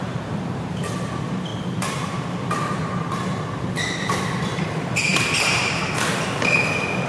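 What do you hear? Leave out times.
Badminton rackets striking a shuttlecock again and again through doubles rallies.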